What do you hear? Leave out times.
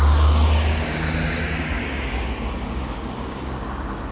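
A car drives past close by.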